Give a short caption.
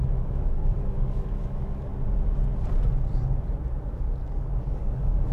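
Mitsubishi L200's 2.5-litre four-cylinder turbodiesel pulling the pickup along at road speed, heard from inside the cab as a steady low drone mixed with tyre and road rumble.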